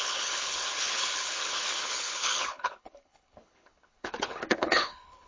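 Circular saw cutting across an engineered-wood LP SmartSide lap siding board, running steadily for about three seconds and then stopping. A few light knocks and rattles follow near the end.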